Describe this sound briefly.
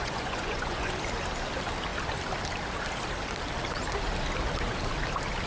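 Running water trickling and splashing steadily, with many small drips.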